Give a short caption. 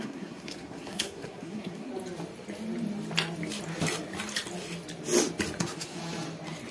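Close-miked eating sounds: wet chewing, lip smacks and mouth clicks as rice and pork are eaten by hand, with fingers squishing through the rice. They come at irregular intervals.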